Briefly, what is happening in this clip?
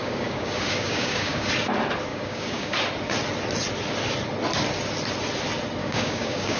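Bakery work sounds: scattered knocks and clatters of wooden oven peels and loaves being handled at a stone oven, over a steady background hum.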